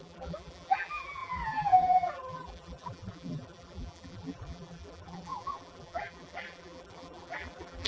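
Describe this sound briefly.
A young dog whining and yipping in short, high, falling cries.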